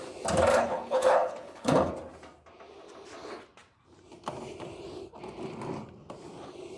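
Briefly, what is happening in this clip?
Steel pickup-bed front panel being handled and set against the frame.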